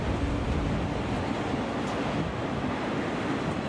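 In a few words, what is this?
freight train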